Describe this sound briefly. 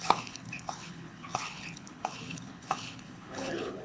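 A hand stirring damp crushed grain feed in a ceramic plate, the grain rustling.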